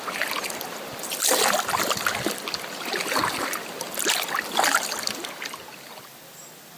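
Canoe paddle dipping and splashing in the river water, a handful of strokes about a second apart, dying away near the end.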